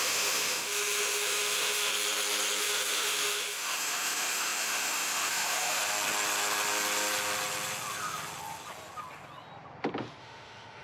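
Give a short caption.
A circular saw running on a guide rail (track saw), cutting through a jarrah hardwood board.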